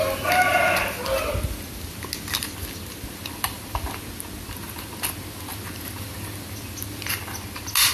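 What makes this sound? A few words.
rooster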